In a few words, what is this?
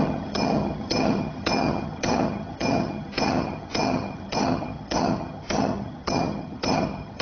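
hammer on anvil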